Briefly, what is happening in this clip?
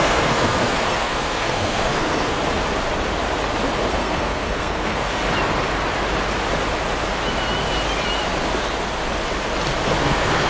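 Ocean surf: a steady wash of waves.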